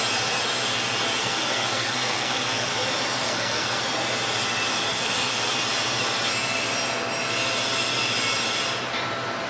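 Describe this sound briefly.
Oxy-fuel gas welding torch flame hissing steadily while welding sheet steel, with a few faint steady tones underneath.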